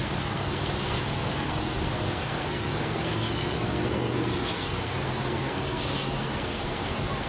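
A distant outdoor warning siren wailing faintly, its low tone fading out near the end, with a few short bird chirps over steady outdoor hiss.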